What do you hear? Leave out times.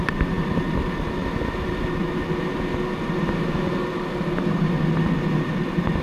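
Glider on aerotow: a steady rush of air with the drone of the towing aircraft's engine, and a faint tone wavering up and down, typical of a glider's audio variometer.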